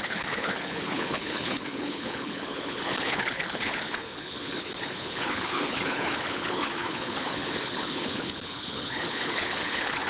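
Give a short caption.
Alco RS3 diesel locomotive moving past close by, with engine rumble and wheels clattering on the rails.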